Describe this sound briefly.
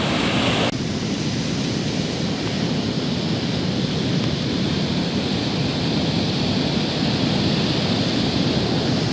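Ocean surf breaking and washing up a sandy beach, mixed with wind buffeting the microphone.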